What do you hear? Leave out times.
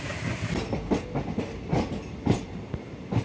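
Passenger train pulling out of a station, heard from aboard.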